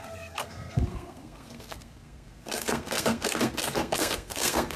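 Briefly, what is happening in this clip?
Slime being worked by hand.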